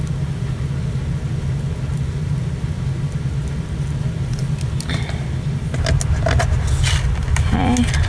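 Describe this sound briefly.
Scattered light clicks and taps of small craft pieces being handled on a work surface, over a steady low hum.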